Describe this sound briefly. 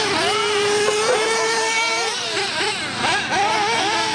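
Several small nitro two-stroke engines of 1/8-scale RC buggies running at high revs, their overlapping pitches rising and falling continually as the cars accelerate and brake around the track.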